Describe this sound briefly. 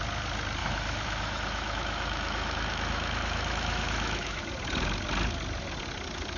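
Small tractor's diesel engine running.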